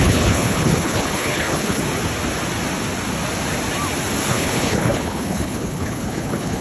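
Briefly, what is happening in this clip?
Ocean surf breaking and washing up a sandy beach.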